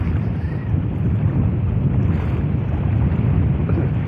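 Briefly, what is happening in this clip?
Steady wind buffeting the microphone over small waves washing in shallow sea water.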